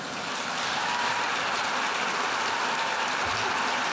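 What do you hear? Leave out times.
Audience applauding.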